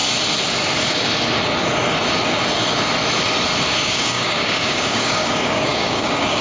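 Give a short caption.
Steady whine of a Kamov Ka-32 helicopter's turbine running with its coaxial rotors still stopped, at the early stage of engine start-up. A dense, even hiss carries a few steady tones and holds level without winding up.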